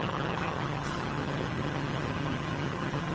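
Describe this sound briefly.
Indistinct voices over steady vehicle noise.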